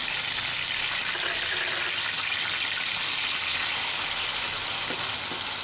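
Freshly chopped tomatoes sizzling in hot vegetable oil in a kadai just after being added: a loud, steady frying hiss that slowly dies down.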